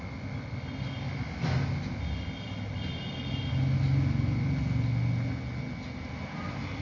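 Soda water poured in a thin stream into a glass mug of lemon juice and salt, fizzing as it foams up, over a steady low rumble that swells about halfway through. A single click comes about one and a half seconds in.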